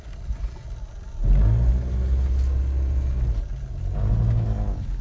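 A car engine accelerating, loud and low: one long surge starting about one and a half seconds in, then a shorter one near the end.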